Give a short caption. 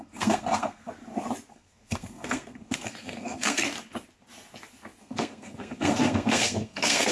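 Scissor blade slitting packing tape on a cardboard box, with irregular scratches, taps and crackles of tape and cardboard.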